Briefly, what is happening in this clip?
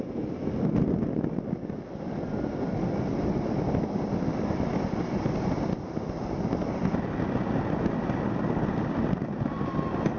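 Racing outboard engine of a Formula One tunnel-hull powerboat running flat out, heard from on board with the rush of water and wind at racing speed.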